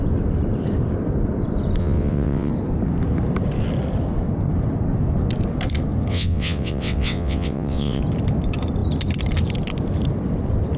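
Steel carabiners and a Petzl pulley clipping and rattling against a steel zipline cable, a quick run of metallic clicks about five and a half seconds in and another about eight and a half seconds in, over a steady low rumble of wind on the microphone.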